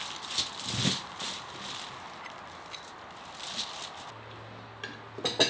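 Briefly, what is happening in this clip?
A long knife carving a whole spit-roasted lamb: crisp roasted skin crackling and tearing, and the blade scraping and clicking against bone and the foil-covered board, with a few sharp knocks now and then.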